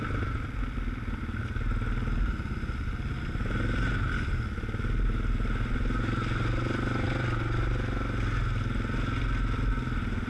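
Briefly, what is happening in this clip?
ATV engine running steadily under way on a rough, slushy trail.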